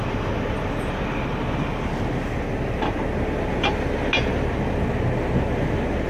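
A heavy vehicle engine idling steadily, with three sharp metallic clanks between about three and four and a half seconds in, the last the loudest, from tow gear being fitted under a transit bus's front bumper.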